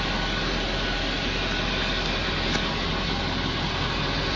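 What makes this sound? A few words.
car engine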